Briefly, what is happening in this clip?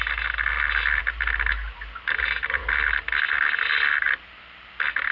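Onboard radio-control servos of a model yacht, such as the sail winch trimming the sheets, buzzing in several short runs that start and stop abruptly, with faint hiss between them.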